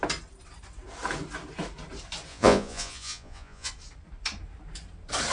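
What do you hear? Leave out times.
A Mini Cooper panoramic glass roof panel in its metal tray being handled and laid onto a car roof: irregular knocks, clunks and rustling scrapes.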